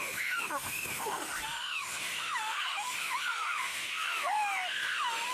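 A group of chimpanzees calling at once: many overlapping high calls, each sliding up and down in pitch.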